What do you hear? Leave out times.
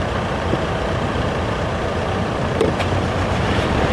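Road traffic running in a queue at a red light.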